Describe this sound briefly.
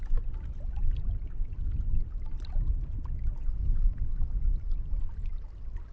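Wind buffeting the microphone in an irregular low rumble, over small lake waves lapping against the rocky shore.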